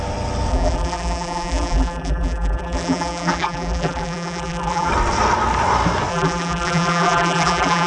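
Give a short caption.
Crab boat deck noise: the boat's engine and hydraulics run with a steady low hum under the hiss of a deck hose spraying seawater across the crab sorting area, with a few sharp knocks of gear and crabs.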